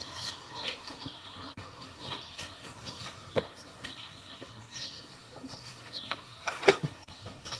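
Small birds chirping in the background, with a few sharp knocks and clatters of plastic plant pots and buckets being handled; the loudest clatter comes about six and a half seconds in.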